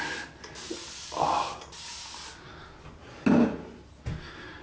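Bathroom basin tap running water, a steady hiss that stops after about two and a half seconds, followed by a single brief loud thump about a second later.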